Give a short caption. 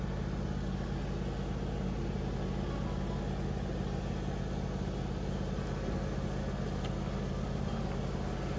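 John Deere X320 lawn tractor engine running at a steady idle.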